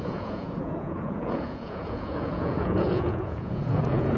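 Jet noise from an F-22 Raptor's twin Pratt & Whitney F119 turbofan engines as it flies past, a loud rumble that grows louder in the last second.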